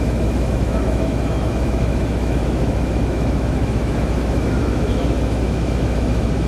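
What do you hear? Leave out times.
Steady low rumble of trains standing in a station shed, with a faint steady high-pitched whine over it and no change in level.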